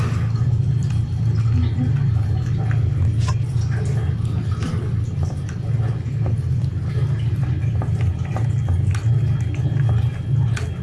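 Domestic cat eating wet cat food (tuna in jelly) from a plastic bowl: wet, smacking chewing and lapping with many small clicks, over a steady low rumble.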